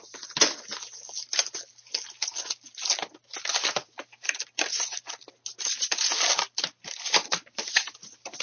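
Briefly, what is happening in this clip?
A sealed Trilogy hockey card box torn open by hand: a rapid run of crinkling, crackling rips as its wrapping and cardboard are pulled apart and the card packs are slid out.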